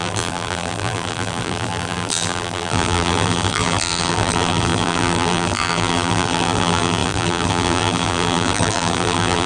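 A handful of sharp, separate clinks of a utensil against pots and dishes, each ringing briefly, over a steady background noise that gets louder about two and a half seconds in.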